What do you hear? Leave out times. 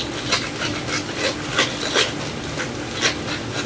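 A clear plastic bag of cremated remains crinkling and rustling in gloved hands, in several short bouts with small clicks between, over a faint steady hum.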